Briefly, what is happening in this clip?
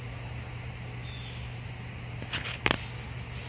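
Steady low buzzing of bumblebees at garlic chive flowers, under a continuous high-pitched insect whine, with a few sharp clicks scattered through.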